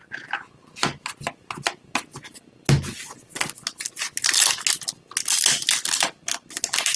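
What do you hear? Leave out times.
Foil wrappers of 2021-22 Upper Deck Series 1 hockey retail packs being torn open and crinkled by hand, with trading cards slid and shuffled between the fingers.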